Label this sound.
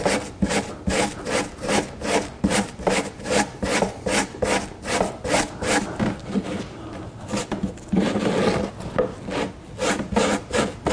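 scrub brush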